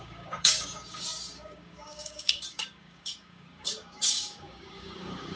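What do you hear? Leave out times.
Sharp metallic clanks and clinks of metal striking metal, about six at irregular intervals, each ringing briefly, over a low steady hum.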